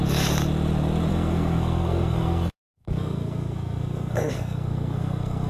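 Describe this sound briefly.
Yamaha sport motorcycle engine running as it is ridden through city traffic, its note rising and falling with speed and gear changes, with wind rush on the microphone.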